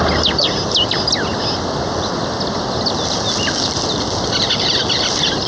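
Small birds chirping: short, quick downward-slurred calls, a cluster in the first second and a half and scattered ones later, over a faint hiss of bush ambience. The low hum of an idling vehicle engine fades out in the first half second.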